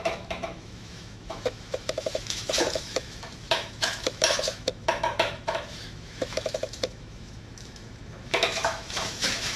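Small metal measuring tool clicking and scraping against the workbench and the end vise's hardware while the height of the vise cavity is measured: a scatter of light clicks with several short runs of quick ticks.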